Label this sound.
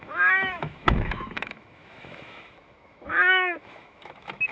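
cat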